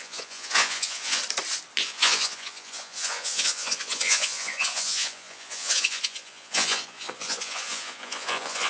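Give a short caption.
Clear plastic stretch wrap crinkling and crackling in an irregular run as it is pulled off a cardboard box.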